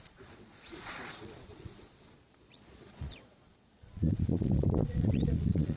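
Three shrill whistle commands from a sheepdog handler directing the dog: the first rises and holds, the second rises and falls, the third rises and holds near the end. From about two-thirds of the way in, a louder low rumbling noise on the microphone.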